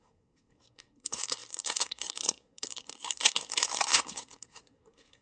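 Foil trading-card pack being torn open and crinkled by hand, in two crackling spells.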